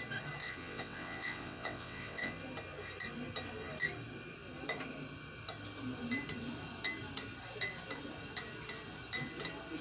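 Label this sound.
spoon in mug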